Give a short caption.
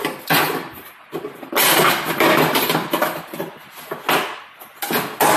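Thin sheet metal duct pieces being handled and worked by hand.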